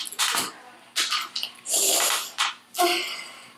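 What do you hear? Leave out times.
Plastic toy train track pieces clattering, clicking and scraping as they are handled, set down and fitted together on a tabletop, in a string of short, uneven bursts.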